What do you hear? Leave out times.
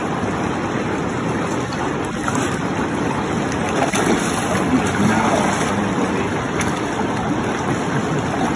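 Shallow river running over rocks and gravel in a riffle: a steady rush of water.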